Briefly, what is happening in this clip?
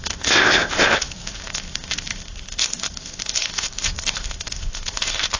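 Plastic and foil candy wrappers crinkling and tearing as chocolate wafer bars and a chocolate bar are unwrapped by hand. The crinkling comes in long bursts, with a couple of short quiet gaps.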